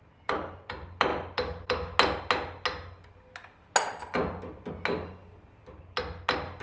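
Hammer tapping the bent legs of a cotter pin into place against the castle nut on a trailer wheel spindle: a run of light metal-on-metal taps, about three a second, each leaving a short ring, with two brief pauses.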